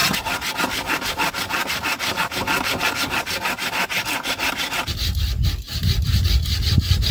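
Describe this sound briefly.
Hand saw cutting through a wooden pole in steady back-and-forth strokes.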